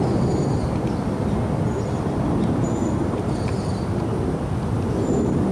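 Steady low outdoor background noise with small birds giving short high chirps every second or so, and one sharp click about five and a half seconds in.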